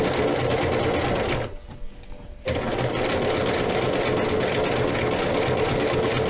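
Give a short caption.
Domestic electric sewing machine stitching a seam at a fast, even pace.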